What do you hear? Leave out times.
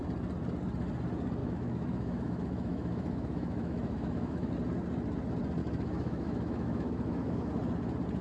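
Troy-Bilt Bronco riding lawn mower running steadily while it mows and shreds leaves, its engine and deck blades making one even, continuous drone.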